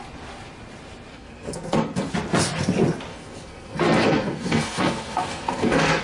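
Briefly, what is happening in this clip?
Someone rummaging through a box of loose household items.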